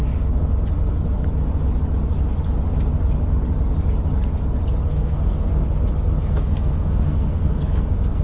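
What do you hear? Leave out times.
Fishing boat's engine running steadily with a low drone.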